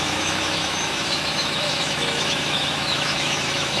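VAZ-2101 Zhiguli's four-cylinder engine running slowly as the car rolls up and stops, with birds chirping around it. Two or three sharp clicks come near the end.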